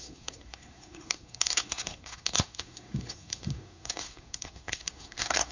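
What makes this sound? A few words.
foil wrapper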